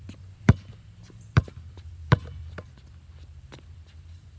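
Basketball dribbled on a concrete pad: three sharp bounces a little under a second apart, then a pause as he rises to shoot, then a louder clattering hit near the end as the jump shot strikes the hoop.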